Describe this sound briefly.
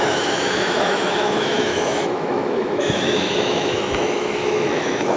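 Self-chilling can venting.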